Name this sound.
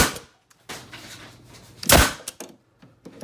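nail gun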